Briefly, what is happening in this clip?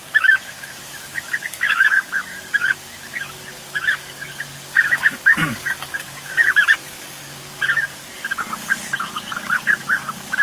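European bee-eaters calling over and over: many short, rolling trilled calls in quick succession, several birds overlapping, over a faint low steady hum.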